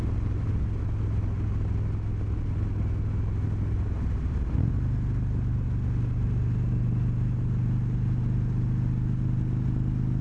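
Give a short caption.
Indian Chieftain Dark Horse's Thunder Stroke 116 air-cooled V-twin running steadily on the move.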